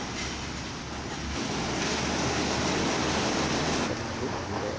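Wuppertal Schwebebahn suspension railway train running by: a steady rumble and rush that grows louder about one and a half seconds in and drops away abruptly about four seconds in.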